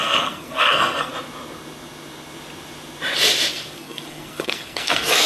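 A woman sniffling and breathing heavily while crying: four short breathy bursts, the last two sharp sniffs.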